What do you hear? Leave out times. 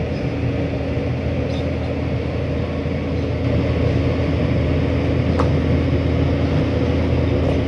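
Pindad crawler excavator's diesel engine running steadily as it works its bucket in river mud, a deep even drone.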